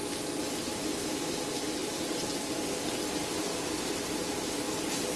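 Floured chicken pieces and Italian sausage sizzling steadily in a hot skillet of butter and oil, with a steady hum underneath.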